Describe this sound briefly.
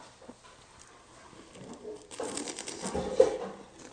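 Close-miked eating: faint clicks and scrapes as a crisp snack piece is scooped through shrimp cocktail.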